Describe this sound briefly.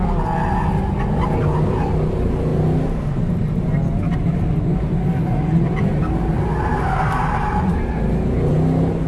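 Chevy SS's 6.2-litre V8 engine revving up and down repeatedly as the car is driven hard through an autocross course.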